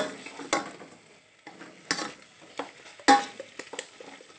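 Utensil stirring spaghetti in Alfredo sauce in a metal pot, scraping with several sharp clinks against the pot, one of them ringing briefly.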